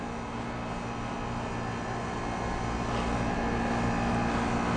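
Steady machine hum, slowly growing louder, with no distinct knocks or clicks.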